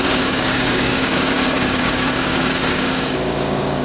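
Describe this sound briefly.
Gas-engine pressure washer running steadily.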